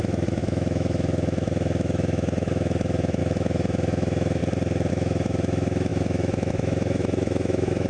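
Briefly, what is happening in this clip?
Kawasaki Ninja 650R's parallel-twin engine running at a steady, light cruise, heard from the rider's seat.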